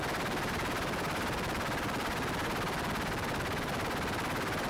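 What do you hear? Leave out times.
Helicopter in flight.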